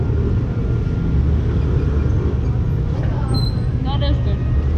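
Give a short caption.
City street traffic: cars and motor scooters passing close by, a steady low rumble.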